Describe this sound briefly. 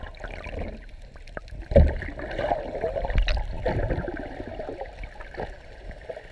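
Water sloshing and gurgling around a GoPro camera held underwater by a snorkeler, swelling unevenly, with a few sharp knocks against the camera.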